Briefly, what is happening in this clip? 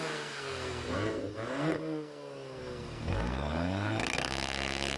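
Volkswagen Mk8 GTI's turbocharged 2.0-litre four-cylinder running through an APR stainless-steel catback exhaust with straight-through mufflers. It is revved up and down several times.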